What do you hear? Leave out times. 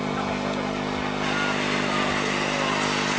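Steady engine-like drone at a constant pitch.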